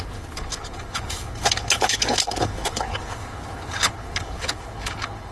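Plastic dash trim pieces clicking and rattling as they are pressed into place around the radio, with scattered sharp clicks that come thickest about one and a half seconds in. A steady low hum runs underneath.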